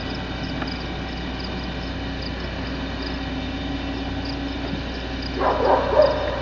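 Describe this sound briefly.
Frogs calling.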